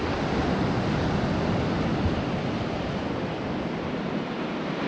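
Surf breaking and washing over a rocky reef shore: a steady rush of water and foam.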